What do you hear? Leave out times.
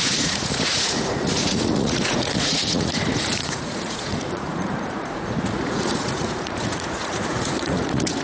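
Wind gusting on the microphone in uneven surges.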